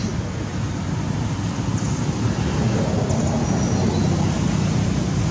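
Steady, loud rumbling outdoor background noise, with a couple of faint high chirps about two and three and a half seconds in.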